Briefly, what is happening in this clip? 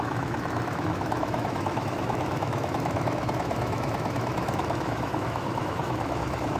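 Small brushed DC motor turning a bent-wire crankshaft that drives two syringe plungers back and forth, running with a steady fast rattle and whir.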